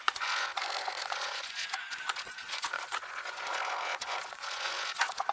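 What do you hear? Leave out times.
Hand-polishing the painted roof of a 2006 GMC Sierra with rubbing compound on a small pad: an uneven back-and-forth scrubbing on the paint with scattered small clicks. This is the hand buffing that blends the new rattle-can paint into the old and takes out the fine sanding scratches.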